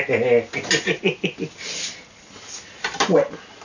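A quick run of small clicks and clatters of hard plastic being handled on the RC truck, about a second in, then a soft rustle and a few more clicks near the end.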